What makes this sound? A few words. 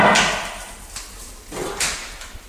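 trowel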